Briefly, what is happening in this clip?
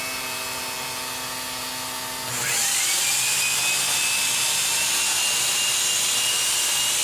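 Handheld angle grinder grinding the steel roof of a caboose.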